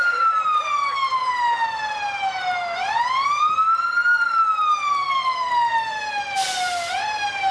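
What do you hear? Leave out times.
Emergency vehicle siren.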